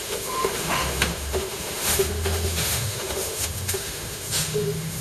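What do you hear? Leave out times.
Hand rummaging through paper slips in a cardboard box.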